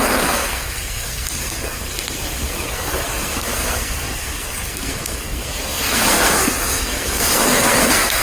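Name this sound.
sea waves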